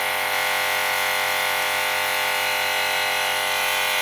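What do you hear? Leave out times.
Kranzle K10/122 TS electric pressure washer with a brass pump, running steadily with a higher-pitched sound.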